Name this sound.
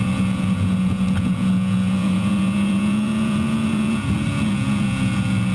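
car engine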